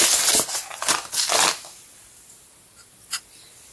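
Clear plastic bags crinkling as they are handled for the first couple of seconds, then near silence with one faint tick near the end.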